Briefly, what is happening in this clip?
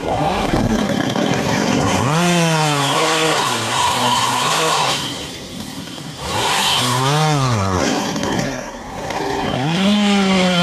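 Stihl two-stroke chainsaw revving.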